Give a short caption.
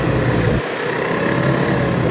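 Snowmobile engine running under way, a steady drone with a whine over it; the low rumble drops off and comes back a few times as the throttle changes.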